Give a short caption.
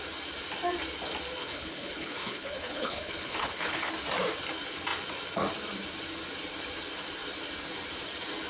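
Hands kneading roti dough in a steel bowl: soft pressing and squishing with scattered knocks against the metal bowl.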